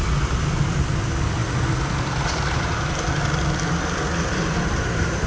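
Steady low rumble and hiss on board a rafting-ride boat drifting along its water channel, with no single distinct event.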